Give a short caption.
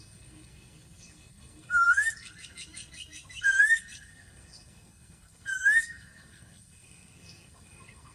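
Male Asian koel calling.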